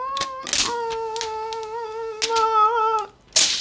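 Protective plastic film being peeled off a metal power conditioner, with a few sharp crackles, under a long, high, slightly wavering tone that breaks once just under a second in and stops a little after three seconds.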